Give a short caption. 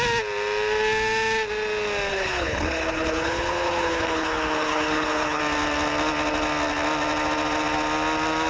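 Suzuki GSX-R 750's inline-four engine pulling hard on track, heard from the bike itself.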